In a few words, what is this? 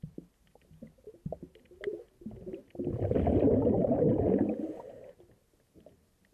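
diver bubbles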